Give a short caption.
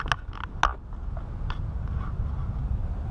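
Sharp metallic clicks and clinks of a steel exhaust-manifold stud and its two locked nuts being handled, in irregular clusters, over a low rumble.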